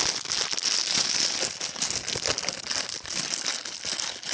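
Plastic bubble wrap being unwrapped and crinkled close to the microphone: a dense, continuous crackling.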